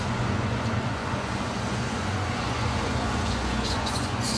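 Steady street traffic with vehicle engines running, and a few short high hisses about four seconds in.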